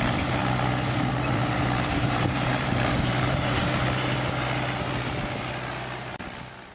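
Sonalika Worldtrac 90 tractor's diesel engine running steadily as the tractor drives across the field, a steady drone under a broad rushing noise. It fades away about six and a half seconds in.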